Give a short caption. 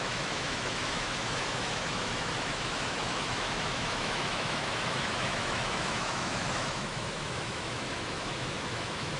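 Rushing water.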